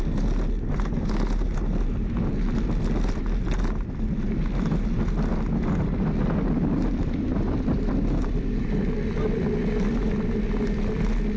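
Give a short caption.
Wind buffeting the microphone of a camera carried on a mountain bike ridden at speed, with frequent small rattles and clicks from the bike. The noise is loud and steady.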